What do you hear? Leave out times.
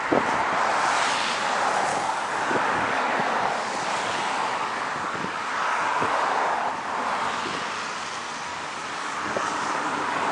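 Wind rushing over the microphone in swelling and fading gusts, with a couple of brief knocks.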